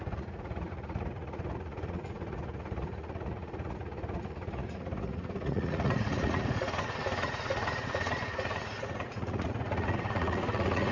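Turbocharged Zetor tractor diesel engine running, heard from inside the cab. About five and a half seconds in it gets louder and a steady high turbo whistle comes in over the engine's clatter.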